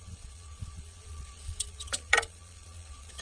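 Light metallic clicks and clinks from hand work on the open valve train of a Cat C15 diesel engine, with a short cluster of sharp clicks about one and a half seconds in, over a steady low hum.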